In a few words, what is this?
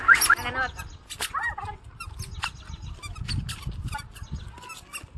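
bird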